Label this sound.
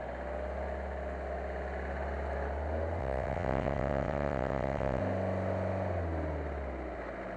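off-road vehicle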